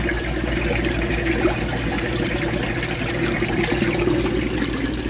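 Steady trickle of running water, with a constant low hum underneath.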